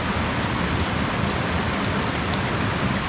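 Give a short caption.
Waterfall: falling water making a steady, even rush.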